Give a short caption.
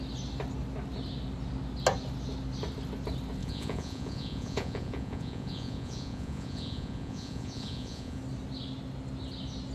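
Plastic rice paddle stirring cooked rice in a metal pot, knocking sharply against the pot a few times.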